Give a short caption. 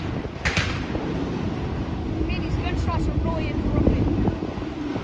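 Freight train of autorack cars passing through a grade crossing: a loud, steady rumble of wheels on rail, mixed with wind on the microphone.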